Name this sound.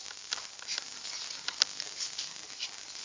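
computer mouse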